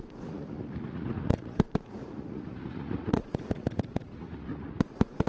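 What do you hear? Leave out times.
Vivid Pyrotechnics Face Off Round 2, a 54-shot 30 mm firework cake, firing without pause: many sharp bangs over a continuous rushing noise.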